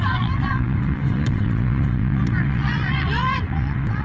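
Voices calling out across a soccer field, a short burst near the start and a louder, high-pitched one near the end, over a steady low rumble, with a single sharp knock about one and a half seconds in.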